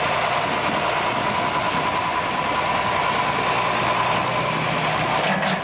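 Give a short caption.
John Deere 4020's six-cylinder diesel engine running steadily at idle.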